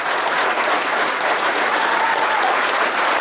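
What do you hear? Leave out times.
A large crowd applauding, dense clapping that holds steady without a break.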